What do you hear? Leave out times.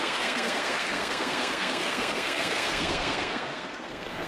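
River water flowing, a steady rushing hiss.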